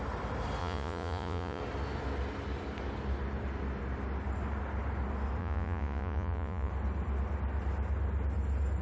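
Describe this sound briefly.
Mugunghwa-ho passenger train, hauled by a diesel locomotive, approaching and crossing a steel railway bridge.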